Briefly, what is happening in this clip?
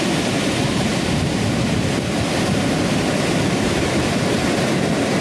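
Ocean surf breaking and washing up on a sandy beach, a steady rushing noise, with wind buffeting the microphone.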